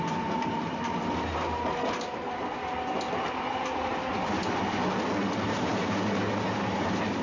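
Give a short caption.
Street tram running along its track, heard from inside the car: a motor whine that rises slowly in pitch as it gathers speed, over steady wheel-and-rail rumble with occasional clicks and clanks from the track.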